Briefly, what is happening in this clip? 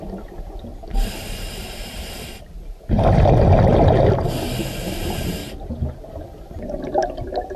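Scuba diver breathing through a regulator underwater: a short hiss on each inhalation.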